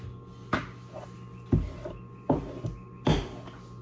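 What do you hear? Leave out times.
Wooden rolling pin knocking against the countertop as flatbread dough is rolled out.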